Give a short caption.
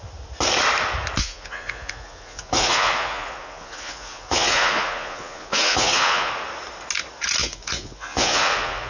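Rifle gunshots at a range.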